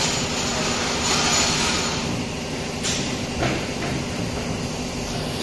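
Steady mechanical rumbling and clattering of machinery running, with a brief sharp knock about three and a half seconds in.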